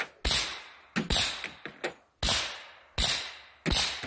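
Suppressed 10mm pistol, a Rock Island Armory 1911 with a SilencerCo Hybrid 46, firing five shots at a steady pace, each a sharp crack that dies away within about half a second. Fainter clicks fall between the shots.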